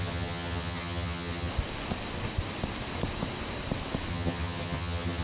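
Steady background hiss with faint, irregular light ticks of a stylus tapping on a tablet screen while handwriting, about a dozen spread through the second half.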